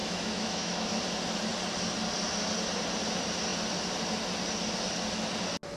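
Fiber laser marking machine running while it marks aluminium: a steady fan-like hum with a low tone. Near the end it cuts off for an instant, and a slightly quieter steady hum with a single higher tone follows.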